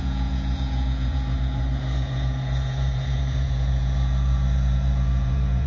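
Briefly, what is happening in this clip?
Small ride-on tandem vibratory road roller's diesel engine running steadily at a constant speed.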